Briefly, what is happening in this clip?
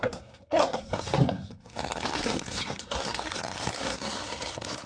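A plastic storage case handled and opened.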